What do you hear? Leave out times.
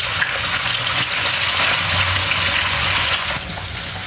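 Chunks of marinated meat frying in hot oil in a pan, a loud steady sizzle, with tongs turning the pieces now and then.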